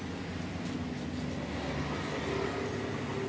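Steady rumble of road traffic passing on a busy main road.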